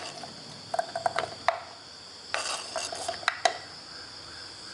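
A knife scraping and tapping on a plastic cutting board as sliced shallots and garlic are pushed off into a plastic blender jar, with small clusters of clicks and light knocks. Crickets chirp steadily in the background.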